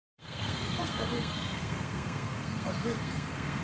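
Outdoor roadside ambience: a steady rumble of road traffic with faint, distant voices, beginning about half a second in.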